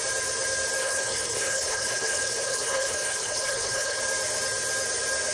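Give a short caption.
Electric stand mixer running steadily, its dough hook turning flour and dough in a stainless steel bowl, with a steady motor whir.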